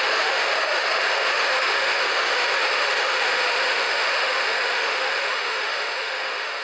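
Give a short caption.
A loud, steady hiss like static.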